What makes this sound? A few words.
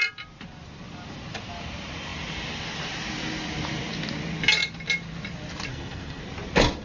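vehicle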